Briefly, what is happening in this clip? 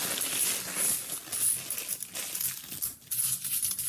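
£2 coins clinking and sliding against one another as they are sorted by hand on a towel, a run of many small sharp clicks.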